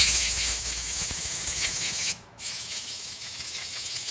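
Compressed air from a blow gun hissing through a chainsaw carburetor, blowing out its passages in two blasts with a brief break a little over two seconds in.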